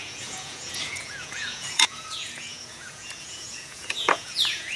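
Birds chirping over a steady high insect buzz. A sharp knock comes about two seconds in, and a softer knock and a brief rustle follow near the end, as spice and garlic pastes are added from a bowl to raw chicken in a pot.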